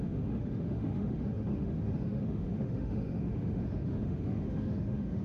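Steady low rumble inside the cabin of a Boeing 737 rolling fast down the runway just after touchdown: engine noise mixed with the rumble of the wheels and airframe.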